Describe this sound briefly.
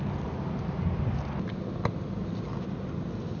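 Hand tools clicking and tapping as screws are driven back into the underside of a car's plastic front bumper, over a steady hum.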